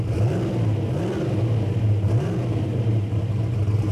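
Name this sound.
car engine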